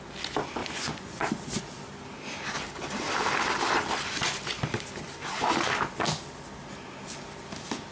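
Thick paperback manga omnibus handled with gloved hands: a few taps and knocks of the book in the first two seconds, then its pages riffled, with a louder flutter of paper about six seconds in and a single tap near the end.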